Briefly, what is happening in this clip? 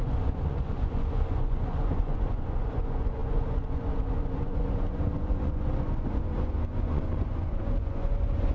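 2005 Pontiac GTO's LS2 V8 pulling hard on track, its note climbing slowly in long pulls through the gears, under a heavy low rumble of wind and road noise.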